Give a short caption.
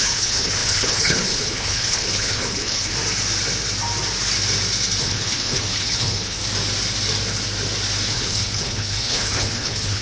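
Milking parlour machinery running: a steady hiss with a low hum from the vacuum milking system.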